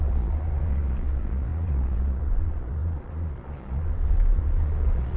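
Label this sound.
engine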